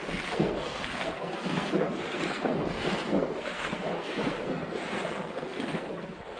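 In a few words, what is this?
boat hull water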